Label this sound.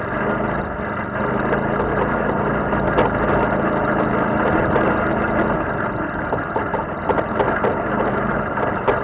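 buggy engine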